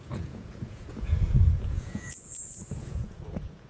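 Handheld microphone being handled as it is passed to an audience member and switched on: low bumps and rumble, then a loud, brief high-pitched whistle lasting about a second.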